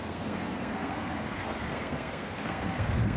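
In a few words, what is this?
floodwater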